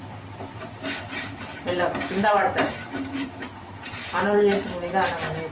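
Spatula scraping under a dosa on a hot frying pan and lifting it off, over a light sizzle, with louder scrapes about two seconds in and again about four to five seconds in.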